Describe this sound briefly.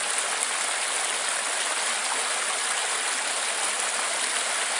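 Creek water spilling over rocks in a small cascade: a steady, even rush of running water.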